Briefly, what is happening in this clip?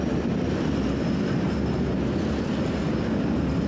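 Freight train of tank wagons rolling past at close range: steady rumble and rattle of wheels on rail, with faint high squeals from the wheels coming and going.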